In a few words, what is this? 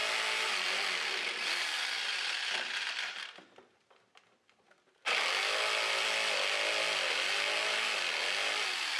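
jigsaw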